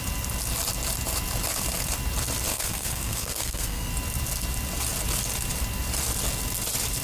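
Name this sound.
plastic bag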